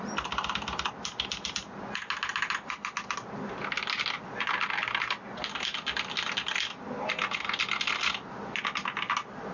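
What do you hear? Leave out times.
Typing on an RK71 mechanical keyboard fitted with milky green linear switches and lubed stabilizers.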